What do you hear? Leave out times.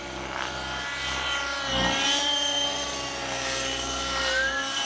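Vision 50 RC helicopter's nitro engine running in flight.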